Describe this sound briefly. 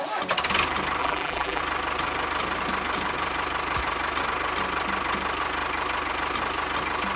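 Tractor engine running steadily.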